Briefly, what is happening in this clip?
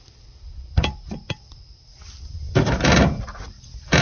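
Handling noise on a plastic truck-bed liner: a few light clicks.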